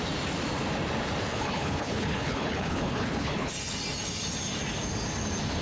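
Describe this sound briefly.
Freight train cars, covered hoppers and an autorack, rolling steadily past at close range: continuous loud wheel-on-rail noise with clickety-clack, and high-pitched wheel squeal at times.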